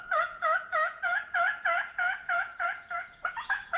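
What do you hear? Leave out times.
Mouth-blown turkey call imitating a hen: a few sharp clucks and cutts.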